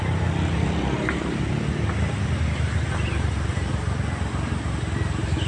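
Wind buffeting the microphone: a steady, fluttering low rumble, with a few faint high chirps above it.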